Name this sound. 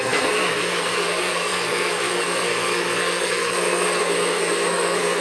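blender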